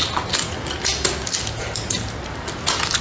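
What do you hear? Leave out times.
Chopsticks clicking and scraping against a plate and through the bones of a braised fish, a quick irregular run of small clicks.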